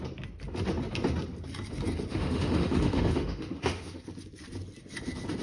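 Small wire brush scrubbing rapidly back and forth inside the pad slider slots of a rusty brake caliper bracket, scouring out dirt and rust, with a sharp tap about three and a half seconds in.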